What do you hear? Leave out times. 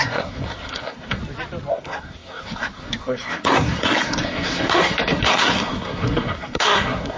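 Flock of Canada geese honking in flight.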